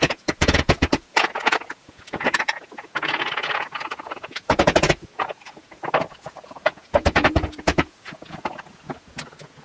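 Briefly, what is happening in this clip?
Spruce boards and clamps being handled at a clamping rack: a string of separate wooden knocks, clicks and scrapes, with a few louder knocks.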